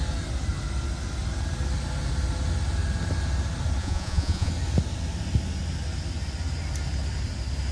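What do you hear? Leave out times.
Several Suzuki Jimny 4x4s drive slowly past in a line on gravel, their engines running at low speed. A steady low rumble sits underneath throughout.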